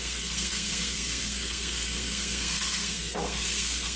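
Sausages frying in a pan on the stove, a steady sizzling hiss, with one short tap about three seconds in.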